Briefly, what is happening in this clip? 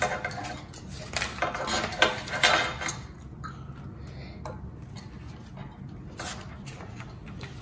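A picture book being handled and its pages turned on a glass-topped table.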